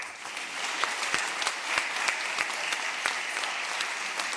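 Audience applause in a lecture hall: many people clapping steadily, starting all at once at the end of a talk.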